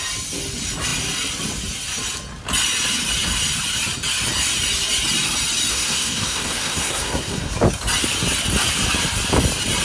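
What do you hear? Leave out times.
Two coupled ALn 668 diesel railcars arriving and rolling past at low speed: engines running, wheels rumbling on the rails, with a few sharp knocks from the wheels over rail joints.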